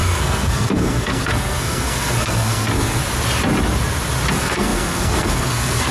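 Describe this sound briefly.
The front door glass of a 2017 Ram 2500 being worked out of the door shell by hand: a string of irregular sharp knocks and clicks as the glass and hands strike the door metal. A steady low rumble runs underneath.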